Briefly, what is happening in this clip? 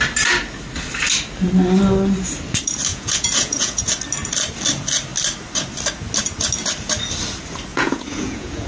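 A red bell pepper being cut into pieces by hand: short, crisp snips and crunches in irregular clusters, with a quick run of them early on.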